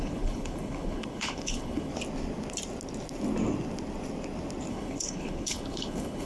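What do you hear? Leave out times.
Close-up eating sounds: a man chewing rice.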